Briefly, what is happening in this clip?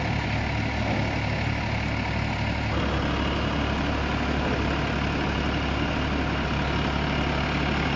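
Tractor engine running at a steady speed, driving a Dashmesh paddy thresher through its power take-off, with the threshing drum's steady rush over the engine's low hum. The tone shifts slightly a couple of times.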